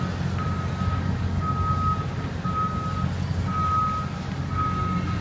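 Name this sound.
backup alarm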